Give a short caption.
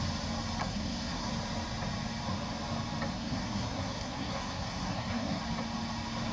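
Steam locomotive No. 92.2271, a 1919 Krauss tank engine, running slowly along the track.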